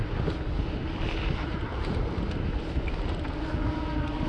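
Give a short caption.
Wind buffeting the microphone of a handlebar- or body-mounted camera on a mountain bike riding along an asphalt road, a steady rushing noise.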